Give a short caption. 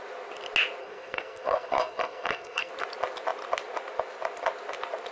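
Crunching bites and chewing of a white clay bar, a soft, powdery baked clay, in runs of quick sharp crunches with quieter chewing between.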